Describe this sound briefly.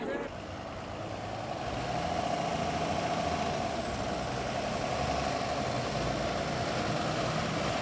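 A diesel school bus running and driving down the street.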